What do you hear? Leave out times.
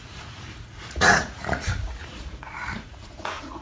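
A Boston terrier squirming on carpeted stairs, its body rubbing and scratching against the carpet and wall.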